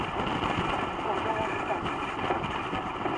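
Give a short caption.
Steady road and engine noise inside a car's cabin while driving at speed on an expressway, growing slightly louder through the stretch.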